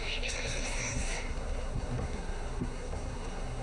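Steady low background buzz with no speech. A short breathy hiss runs from about half a second to nearly one and a half seconds in, and a few faint ticks follow.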